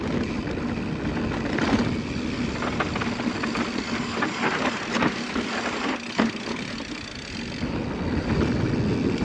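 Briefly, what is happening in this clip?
Mountain bike descending a dirt singletrack at speed, heard from the bike-mounted GoPro: wind buffeting the microphone and the tyres rumbling over the dirt, with a few sharp knocks and rattles from bumps.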